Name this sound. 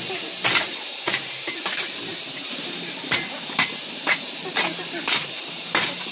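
tool strikes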